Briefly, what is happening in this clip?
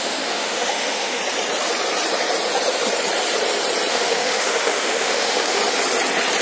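A small waterfall and shallow stream running over rocks: a steady rushing of water.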